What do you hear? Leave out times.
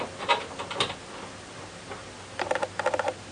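Metal BNC connectors and coaxial cable clicking and rattling as the cable is unplugged from an oscilloscope channel input and fitted to the RF port through an RF adapter: scattered sharp clicks.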